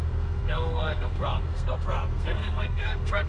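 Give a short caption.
Steady low drone of a semi truck's diesel engine and road noise, heard from inside the cab while it drives down the highway. A man talks over it.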